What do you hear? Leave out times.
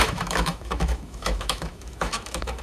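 A cat's claws scrabbling and scratching on a sisal-rope scratching post and fabric-covered platform as it spins after its tail.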